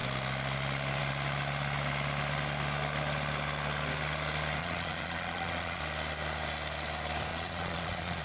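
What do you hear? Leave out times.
Hindustan 80 tractor's diesel engine revving up from slow low thumping.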